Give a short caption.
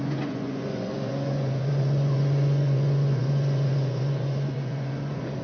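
Hitachi Zaxis 200-5G excavator's diesel engine running under working load, its pitch and loudness rising and falling as the machine digs and moves, with scattered knocks from the bucket and tracks working the soil and brush.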